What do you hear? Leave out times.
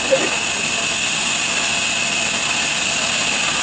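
Sawmill band saw running without cutting: a steady hum with a constant high whine.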